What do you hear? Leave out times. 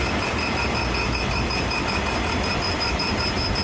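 Grinder attachment on a lathe running, its wheel spinning beside a large steel roll turning in the lathe.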